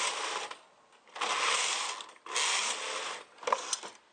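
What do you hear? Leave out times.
Knitting machine carriage being slid back and forth across the needle bed, a rasping clatter of the needles on each pass.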